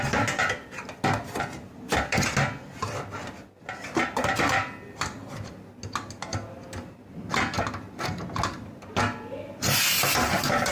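Butane canister being handled and seated into a Hans portable gas stove's steel canister compartment: repeated light metallic clicks and scrapes. A louder stretch of scraping and clattering comes near the end.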